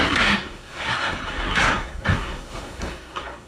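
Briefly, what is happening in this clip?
Furniture and boxes being moved about a room.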